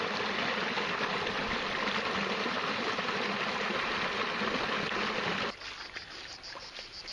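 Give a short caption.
Stream water running over rocks, a steady rush.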